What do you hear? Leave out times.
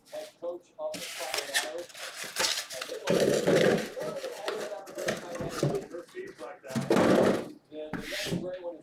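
Indistinct talking, with cardboard boxes being handled.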